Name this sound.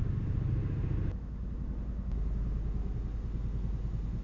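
chopsticks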